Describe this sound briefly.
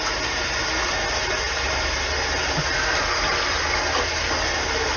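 Cold water running steadily from a bathroom tap into the sink while the face is rinsed by hand, with a couple of light clicks and a low steady hum underneath.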